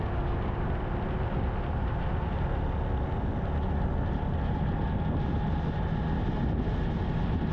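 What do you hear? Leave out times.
Steady road noise from a vehicle travelling along a highway: a dense low rumble of wind on the microphone and tyres on asphalt, with a faint engine hum whose pitch drifts up and down.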